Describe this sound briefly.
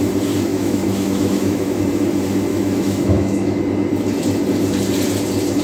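Kitchen tap water running into a sink as a pot is washed by hand, over a steady machine hum.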